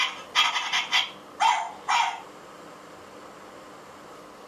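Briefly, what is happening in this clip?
Battery-powered toy terrier playing its recorded dog sounds.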